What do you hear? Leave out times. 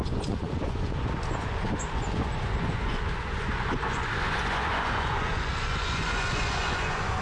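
Wind buffeting the camera microphone on a moving bicycle, a steady heavy rumble.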